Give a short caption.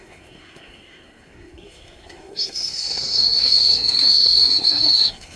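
Domestic pigeons cooing softly.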